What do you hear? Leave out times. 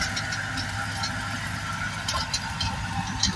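SAME orchard tractor's diesel engine running steadily with a low hum as it works the soil with a rear rotary tiller.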